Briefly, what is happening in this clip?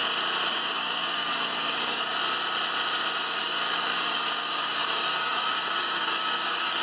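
Timberking 2000 band sawmill's engine running steadily.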